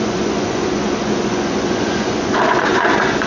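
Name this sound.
food handling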